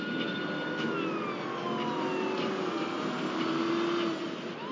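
Police car siren wailing in a slow sweep, rising, holding and falling, then starting to rise again near the end, over the patrol car's road noise while driving.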